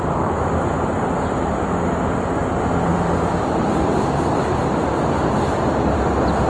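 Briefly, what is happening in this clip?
Steady outdoor background hiss and rumble throughout.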